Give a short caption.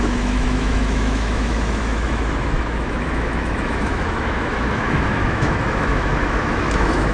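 Steady wind rush and deep rumble from riding an Ecoxtrem Bison 800 W electric scooter along a paved road.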